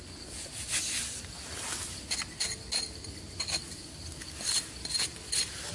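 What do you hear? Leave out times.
Hands scraping and brushing loose, dry sandy soil.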